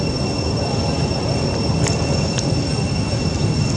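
Steady high-pitched insect drone, with a low outdoor rumble beneath it and two faint clicks about two seconds in.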